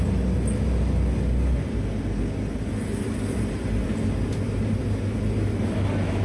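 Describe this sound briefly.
Motor yacht's engine running slowly, a steady low drone.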